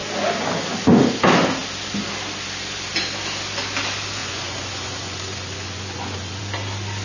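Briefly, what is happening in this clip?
Steaks sizzling in a hot frying pan while they are lifted out, with several metal clinks and knocks of a utensil against the pan.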